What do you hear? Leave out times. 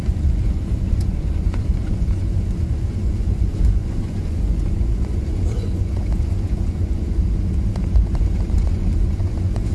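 Steady low rumble inside an airliner cabin as the plane rolls along the ground after landing, jet engine drone mixed with ground rumble.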